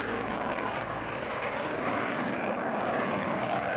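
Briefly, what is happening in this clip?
Jet engine noise of a JF-17 Thunder's single Klimov RD-93 turbofan as the fighter climbs steeply overhead: a steady, loud rush with a slowly sweeping, phasing tone.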